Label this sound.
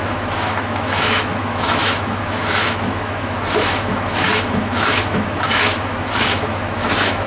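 frying pan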